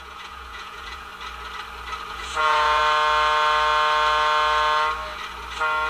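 Model diesel locomotive sound from a QSI Titan DCC decoder's ALCO 244 sound file, played through the HO locomotive's small speaker: the engine sound builds, then a long multi-note horn blast about two and a half seconds in, followed by a short horn toot near the end.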